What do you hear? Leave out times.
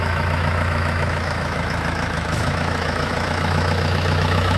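Branson 7845C tractor's diesel engine running steadily with its loader holding a boom sprayer.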